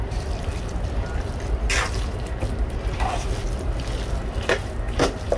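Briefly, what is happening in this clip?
A hand squeezing and working damp grated cassava dough with flour in an aluminium bowl: soft squishing with scattered clicks and scrapes against the metal, over a steady low hum.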